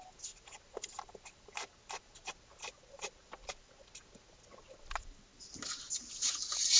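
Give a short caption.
Fingers pressing and rubbing along a fold in card to make a strong crease: scattered small crackles and taps.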